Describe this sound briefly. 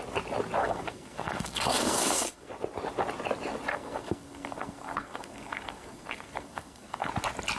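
Close-up eating of thin somen noodles in spicy sauce. There are four long slurps as the noodles are sucked in, with wet chewing and lip smacking between them.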